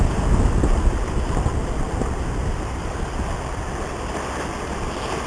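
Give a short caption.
Wind buffeting the microphone over the rush of water along the hull of a Moody 42 sailing yacht running goose-winged at about 7 knots.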